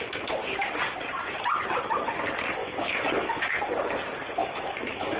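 Cuy guinea pigs rustling and shuffling, with light clicks and patter throughout and a few short, faint squeaks about one and a half, two and a half and three and a half seconds in.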